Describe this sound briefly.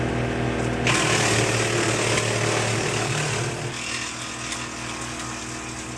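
Woodmaxx MX-8800 wood chipper, PTO-driven by a John Deere 2032R 32 hp diesel tractor, running steadily and chipping evergreen branches in three loud bursts.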